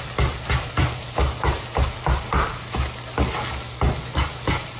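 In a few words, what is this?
spatula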